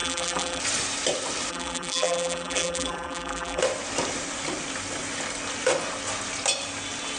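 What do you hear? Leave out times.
Sliced onions frying in hot oil in an aluminium pot, sizzling steadily.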